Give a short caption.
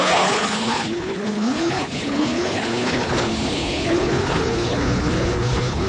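Ford Mustang RTR Spec 5-D drift cars revving hard, engine pitch swinging up and down again and again as the throttle is worked, with squealing tyres sliding on the asphalt.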